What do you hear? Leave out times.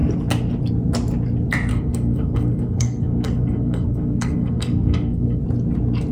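A person chewing steak close to the microphone, with many small irregular wet mouth clicks and smacks over a steady low hum.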